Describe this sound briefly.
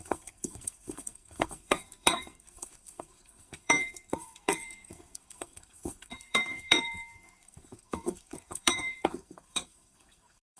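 Pestle pounding dried red chillies into a paste in a metal mortar: irregular knocks and clinks, many with a short metallic ring.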